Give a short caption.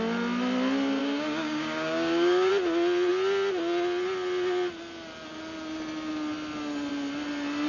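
On-board sound of a superbike racing at full speed, the engine note steady and high.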